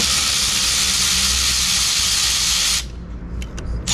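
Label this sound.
power tool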